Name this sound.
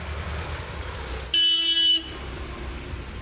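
car horn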